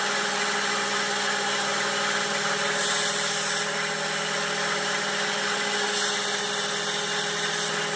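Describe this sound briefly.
Metal lathe running steadily, its motor and gears giving a constant layered whine.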